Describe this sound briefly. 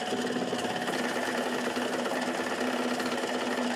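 Small benchtop metal lathe running with a steady motor whine as a cutting tool turns down a bar of pure-grade titanium.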